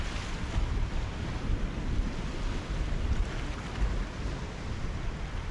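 Wind buffeting the microphone in irregular gusts, over the wash of small waves breaking on rocks.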